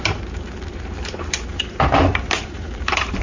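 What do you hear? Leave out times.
Flour gravy with liver and onions simmering in a frying pan, with scattered sharp pops and knocks over a steady low hum.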